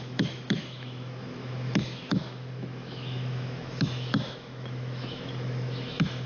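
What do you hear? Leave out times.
Hammer striking a steel stone chisel held against a rock, sharp ringing hits coming singly or in quick runs of two to four with short pauses between, as the stone is worked to split it.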